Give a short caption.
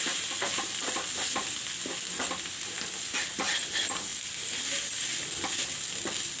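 Wooden spatula stirring and mashing boiled potato filling in a coated frying pan, with irregular scrapes and taps against the pan and a light sizzle of frying on the heat.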